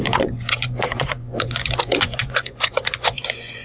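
Computer keyboard typing: quick, irregular runs of key clicks as a word is corrected and typed out, over a low steady hum.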